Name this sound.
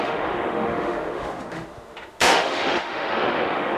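rifle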